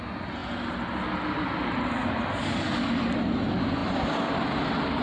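Serpent Project 4X electric 1/10 touring car running on asphalt on Gravity RC foam tires: a steady rushing hum of motor, drivetrain and tyres that grows louder over the first two seconds, then holds.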